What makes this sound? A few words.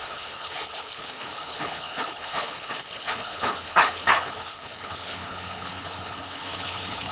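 arc welding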